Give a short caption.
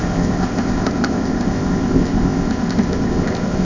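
Cooking sounds: food sizzling.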